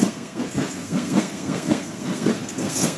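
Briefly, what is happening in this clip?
Street parade noise.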